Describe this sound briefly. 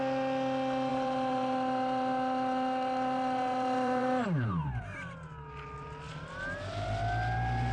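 Electric motor and pusher propeller of a Multiplex EasyStar II RC plane, heard from the plane itself. The whine rises as the throttle opens, holds steady through the climb.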